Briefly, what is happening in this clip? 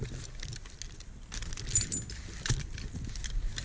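Metal carabiners and rope-wrench climbing hardware clinking and tapping as they are handled, many small sharp clicks. Under them runs a steady low rumble.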